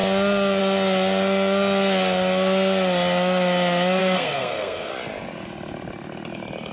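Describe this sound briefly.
Gas chainsaw cutting off the coop's wooden posts: it runs at full throttle with its pitch dipping and wavering under load.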